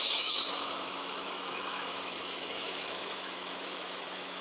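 Small single-cylinder engine of a 1999 Yard-Man self-propelled lawn mower running steadily after being got going again, with two short hissing surges, near the start and about three seconds in.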